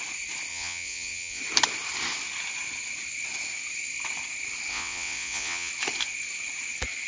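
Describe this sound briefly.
A steady chorus of insects, an even high trill at two pitches that runs without a break, with a few faint clicks.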